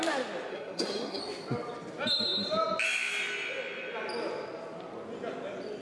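Basketball bouncing on a hardwood gym floor in a game, with several impacts, players' voices and the echo of a large hall.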